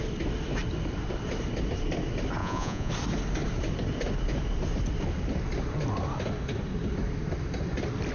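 A train passing on the railway line: a steady low rumble with scattered sharp clacks of wheels on the rails.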